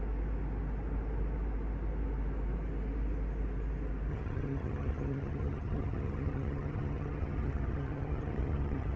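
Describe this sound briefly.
Steady cabin noise of a jet airliner in flight, heard inside the cabin: an even, low rumble of the engines and the air rushing past the fuselage.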